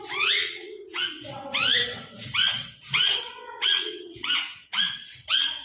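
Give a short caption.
Indian ringneck parakeet calling: a few faint chirps.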